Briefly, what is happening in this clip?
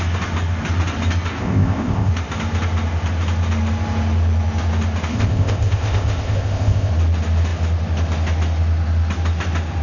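EMD diesel locomotives of a freight train (SD70 and GP-series units) passing close by, their deep engine drone building as they approach.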